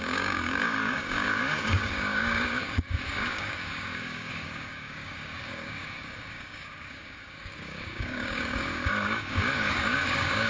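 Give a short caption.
Yamaha dirt bike engine heard on board, revving up through the gears in several long pulls and dropping off between them as the rider rolls off for corners.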